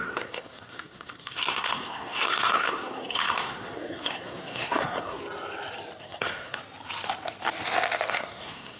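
A person biting and chewing dry lumps of charcoal: a run of sharp, crisp crunches. They are loudest about one to three seconds in and pick up again near the end.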